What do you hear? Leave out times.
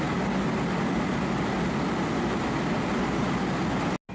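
Fire apparatus diesel engine running steadily, a constant low hum.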